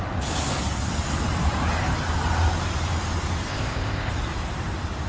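Steady rumble of a car driving, engine and road noise together. A brighter hiss comes in suddenly about half a second in.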